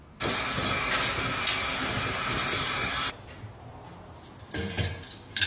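A steady spray-like hiss for about three seconds that stops abruptly, then a few soft liquid sounds as a metal meat-grinder auger is lowered into a bowl of liquid.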